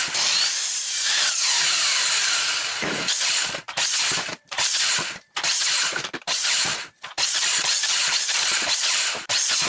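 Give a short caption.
Sliding compound miter saw cutting a 2x3 board to length, several cuts in quick succession, each stretch of cutting breaking off abruptly.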